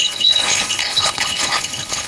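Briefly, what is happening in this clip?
Small bells on hunting dogs' collars jingling on and off as beagles work through scrub.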